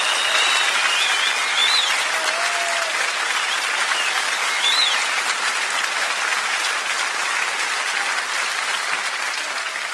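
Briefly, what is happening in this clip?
Studio audience applauding, with a few whistles. The applause fades.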